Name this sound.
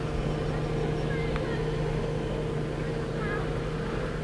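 truck engine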